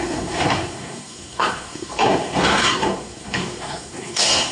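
Kitchen utensils scraping and knocking: a few short scrapes, then two sharp clanks about half a second apart near the end.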